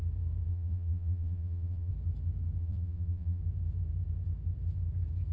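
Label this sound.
boat engine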